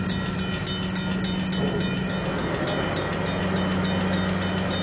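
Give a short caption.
Diesel switching locomotive running steadily close by, with the railroad crossing's bells ringing in a fast, even rhythm.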